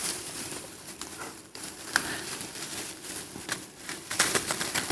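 Thin plastic bag crinkling and crushed ice shifting inside it as hands dig through for a card: a faint run of small rustles and clicks, a little louder near the end.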